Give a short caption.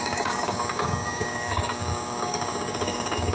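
Electric hand mixer running at low speed, its beaters whirring through milk and instant vanilla pudding in a glass measuring cup, with scattered clicks throughout.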